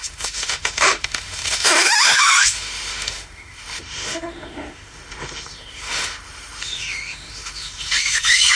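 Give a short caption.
Expanded polystyrene sheets squeaking and rasping as a large needle and thread are pushed through them and the stitch is pulled tight.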